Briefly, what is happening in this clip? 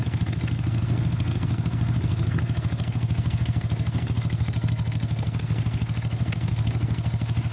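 A 1985 Harley-Davidson Ironhead Sportster's air-cooled 1000 cc V-twin idles steadily, with an uneven, clattery beat. The owner reports the rear cylinder popping and backfiring badly and running cooler than the front, a fault he has not yet traced.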